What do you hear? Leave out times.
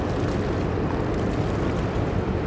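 Steady low rumble of a ship's engines across the water, with a faint constant hum through it and wind on the microphone.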